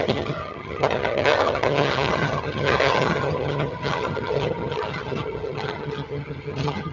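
Two Beyblade spinning tops whirring in a plastic Beyblade stadium, with a sharp clack at the start and repeated clacks as they collide. The steady whir slowly falls in pitch as they lose spin.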